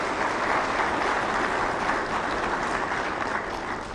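Audience applauding, a steady spread of clapping that dies away near the end.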